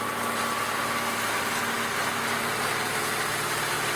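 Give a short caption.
KamAZ 6x6 truck's V8 diesel engine held at steady high revs while the rear tandem wheels spin on the road in a burnout, under a broad rushing noise of spinning tyres.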